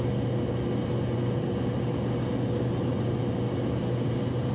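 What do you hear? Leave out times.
Jet airliner cabin noise in flight: the engines and rushing air make a steady, unchanging drone with a strong low hum and a couple of faint steady tones.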